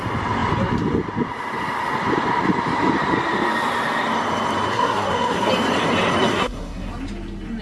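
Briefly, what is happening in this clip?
CAF Urbos 3 tram of the West Midlands Metro pulling into a street stop, its motors whining steadily over the rumble of the wheels on the rails, loudest as it passes close.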